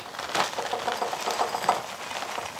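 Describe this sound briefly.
Dry crumbled freeze-dried eggs pouring from a plastic zip-top bag through a funnel into a glass jar: a steady patter of dry granules with the bag crinkling.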